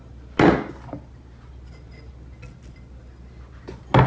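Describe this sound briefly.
A ceramic bowl clinking against a glass mixing bowl as chopped greens are tipped and knocked out of it.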